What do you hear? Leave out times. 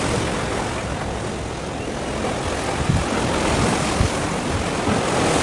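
Wind buffeting the microphone over the wash of sea waves.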